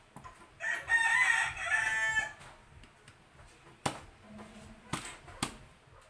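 A rooster crows once, a long call starting about a second in and the loudest sound here. Later come three sharp knocks of a kitchen knife chopping cassava on a cutting board.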